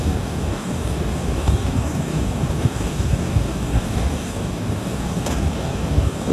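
Pot of salted water at a rolling boil on a portable gas burner, a steady low rumbling bubble and hiss. About five and a half seconds in, a live crayfish is dropped into the boiling water with a short sharp splash.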